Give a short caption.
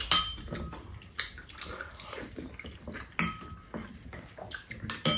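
Spoons clinking and scraping against ceramic bowls of egg soup as two people eat, light scattered clinks, a few ringing briefly, with soft slurps of soup.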